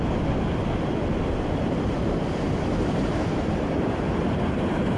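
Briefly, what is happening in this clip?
Ocean waves surging and washing against coastal rocks, with wind buffeting the microphone.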